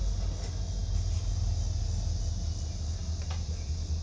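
A steady low rumble, with a faint click about half a second in and another near the end as the engine's inner clutch housing is handled.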